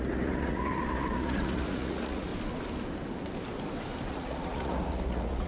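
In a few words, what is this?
wind and sea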